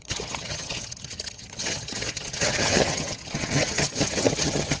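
Clear plastic bag crinkling and rustling as a folded fabric tapestry inside it is handled, with a dense crackle that grows louder about two seconds in.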